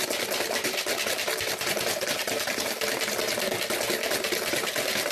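Wire balloon whisk beating egg yolks and sugar by hand in a metal bowl, the wires clicking against the bowl in a rapid, even rhythm. The sugar is being beaten in until it dissolves.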